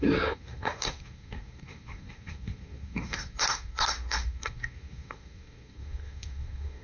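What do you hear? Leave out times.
Close-up ASMR handling of makeup cases: clusters of sharp clicks and taps as plastic and metal compacts are opened, tapped and handled.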